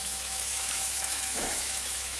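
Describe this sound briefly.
Spoonfuls of batter frying in hot oil in a frying pan, a steady sizzle with an occasional pop.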